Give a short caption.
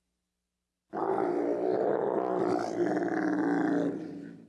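Camel calling with loud, rough, throaty groans. A short call comes first.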